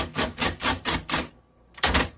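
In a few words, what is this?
electric typewriter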